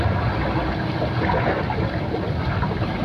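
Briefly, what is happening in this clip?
Steady wind buffeting the microphone over water lapping around a bamboo raft.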